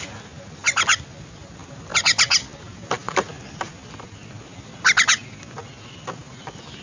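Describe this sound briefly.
Young myna giving harsh, squawking begging calls while being hand-fed insects.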